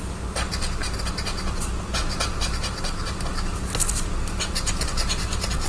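Scratch-off lottery ticket being scratched with a disc-shaped scraper: a run of quick, irregular rasping strokes over the coating, with a steady low hum beneath.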